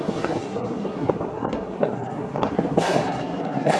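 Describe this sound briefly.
Fireworks going off all around: a constant crackle of firecrackers.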